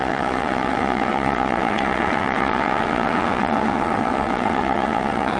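2TE10M diesel locomotive's 10D100 two-stroke opposed-piston diesel engines running steadily under load as it sets off with a freight train.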